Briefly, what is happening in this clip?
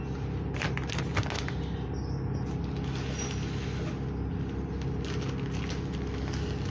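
Ingredients handled on a tabletop.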